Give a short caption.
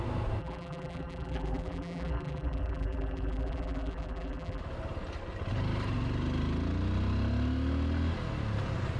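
Motorcycle engine running on the move.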